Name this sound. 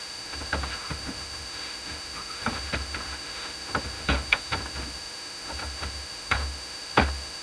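boat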